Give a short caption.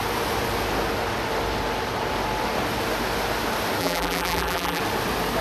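Steady rushing noise of a sightseeing boat under way, water and air rushing past, with a faint steady hum running through it.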